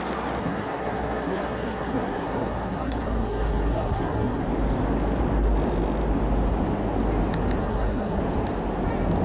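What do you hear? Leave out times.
Comco Ikarus C-42 FB100 light aircraft's Rotax 912 piston engine and propeller droning steadily as it passes overhead, with wind rumbling on the microphone.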